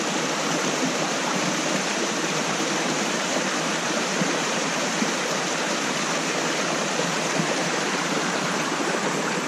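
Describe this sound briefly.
Steady rushing of a stream's flowing water.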